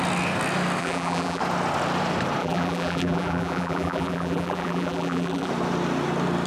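A steady low engine hum under an even wash of outdoor noise, with a brief low knock about three seconds in.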